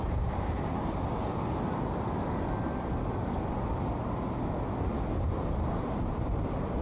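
Steady low rumble of wind on the microphone, with a few clusters of short, high bird chirps between about one and four and a half seconds in.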